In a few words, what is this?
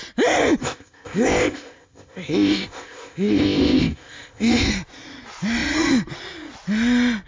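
laughter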